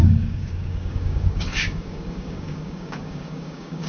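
A serving spoon knocks down onto the kitchen counter, with a short low ring, followed by a couple of brief soft rustles over a low steady hum.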